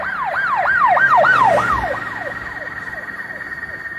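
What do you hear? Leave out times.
Gull calling.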